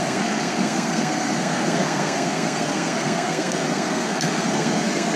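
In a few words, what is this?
creek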